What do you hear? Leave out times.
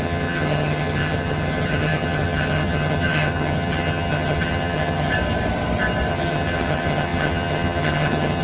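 Diesel freight locomotive approaching at low speed.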